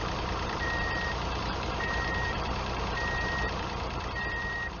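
Heavy vehicle engine rumbling with a reversing alarm beeping, one steady beep about every 1.2 seconds, the sound of a truck or tractor backing up.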